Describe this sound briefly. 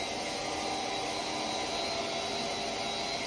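Steady drone of a running stretch film making machine: motors and cooling fans, a hiss carrying several steady whining tones.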